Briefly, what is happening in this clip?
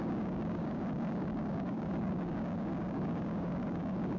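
Cabin noise of a Boeing 737-800 airliner taxiing: its CFM56 jet engines and the rolling airframe make a steady rumble.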